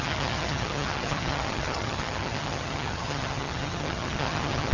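Steady rain falling on garden foliage and a wet paved path, with a low rumble underneath.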